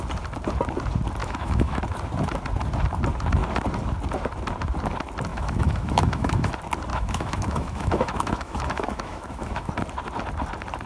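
Quick, irregular thudding footfalls of people running over a forest floor of needles and twigs.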